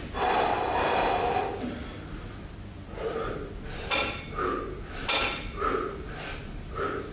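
A man breathing hard from the exertion of a bodyweight workout set, in quick rhythmic puffs about one and a half a second. There is a longer breath near the start and two sharper snorts near the middle.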